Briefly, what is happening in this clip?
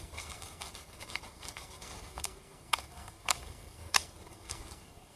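Freshly greased and reassembled Sougayilang Thunder LS40R overhead reel being tested.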